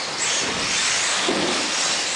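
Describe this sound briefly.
Several radio-controlled off-road racing cars running around a carpet track, their motors whining up and down in pitch as they speed up and slow down.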